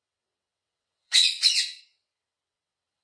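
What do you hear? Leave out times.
Indian ringneck parakeet calling.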